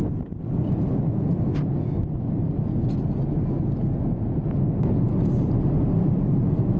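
Steady jet-airliner cabin noise in flight: the even rush of engines and air through the cabin, with a few faint clicks and rustles of paper food packaging being handled.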